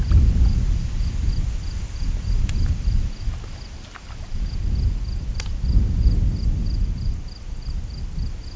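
Wind buffeting the microphone, with insects chirping steadily behind it: a constant high whine and a pulsing chirp about three times a second.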